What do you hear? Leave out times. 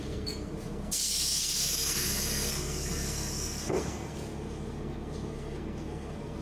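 Cabin sound of a Nova Bus LFS with a Cummins ISL9 diesel and Allison six-speed automatic: the drivetrain whine falls in pitch as the bus slows to a stop.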